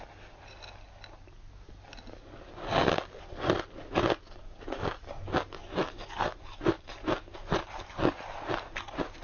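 Crushed ice crunched between the teeth close to the microphone: after a brief scrape of a plastic spoon in the ice, a steady run of sharp crunches, about two or three a second, from about two and a half seconds in.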